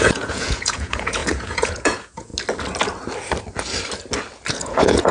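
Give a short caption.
Several people eating at a table: chewing and slurping.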